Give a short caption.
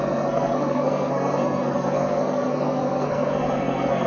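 Diesel engines of a JCB 3DX backhoe loader and a tractor running at a steady idle, an unchanging drone.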